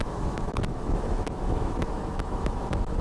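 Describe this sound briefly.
Sport motorcycle cruising at a steady highway speed: a steady engine note under heavy wind rush on the microphone, with frequent sharp clicks.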